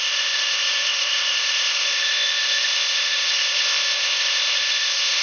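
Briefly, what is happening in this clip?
Bandsaw cutting through a metal plate: a steady running sound with several held tones under a high hiss from the blade in the metal.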